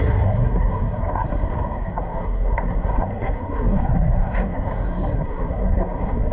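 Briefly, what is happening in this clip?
Wind and road rumble on a camera mounted on a moving bicycle.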